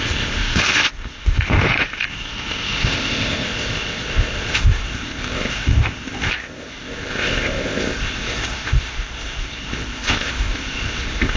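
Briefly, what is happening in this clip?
Enduro dirt bike engine running with revs rising and falling as it picks its way up a rocky trail. Sharp knocks and clatter from the bike striking rocks break in now and then.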